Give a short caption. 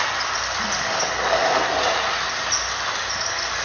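Several motorized toy trains running on plastic track: a steady whir of small motors with the rattle of wheels on the track.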